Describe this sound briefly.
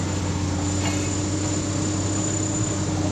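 Komatsu PC200 excavator's six-cylinder diesel engine running steadily under hydraulic load.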